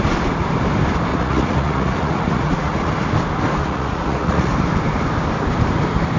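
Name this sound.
motorcycle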